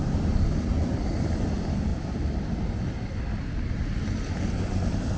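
Street ambience: a steady low rumble of car traffic on wet city roads.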